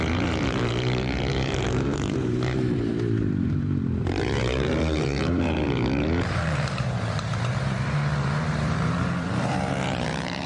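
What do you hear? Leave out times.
Small pit bike engines racing, revving up and dropping back again and again as the riders accelerate and shift gears.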